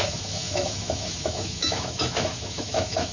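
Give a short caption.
Food sautéing in oil in a frying pan, sizzling steadily while a wooden spatula stirs and scrapes against the pan.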